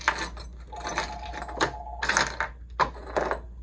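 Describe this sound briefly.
Small steel bolts, nuts and washers clicking and clinking as they are set down one by one on a wooden tabletop.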